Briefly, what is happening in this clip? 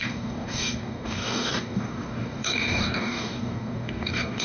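Metal spoon clinking and scraping against a ceramic plate while scooping up food: several sharp clinks spread through, each ringing briefly.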